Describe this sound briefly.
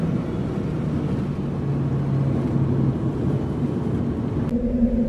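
Steady engine drone of a sci-fi truck that rides on glowing energy wheels.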